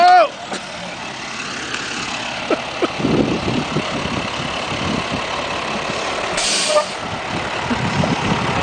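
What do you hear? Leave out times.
A wildland fire engine's diesel engine running and growing steadily louder as it works to pull a stuck fire engine free.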